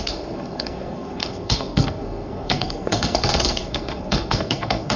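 Typing on a computer keyboard: scattered single keystrokes, with a quick run of keystrokes about three seconds in.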